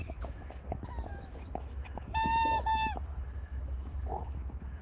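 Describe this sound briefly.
A boxer dog chewing a squeaky hamburger toy.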